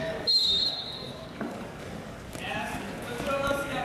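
A single sharp whistle blast, a steady high tone, about half a second in; it is the loudest sound here. Voices shouting follow in the second half.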